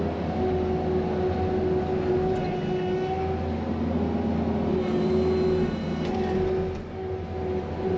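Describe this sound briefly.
Diesel engine of a Kubota compact track loader running steadily, heard from inside the cab while it pushes through brush and clears ground. A higher tone above the engine hum comes and goes as the machine works.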